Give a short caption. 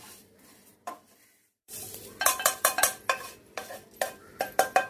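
A spatula stirring shahjira seeds roasting in a little oil in a wok, a soft scraping. After a short break, a run of about ten ringing metallic clinks as a scoop knocks against a large metal pan of roasted spices.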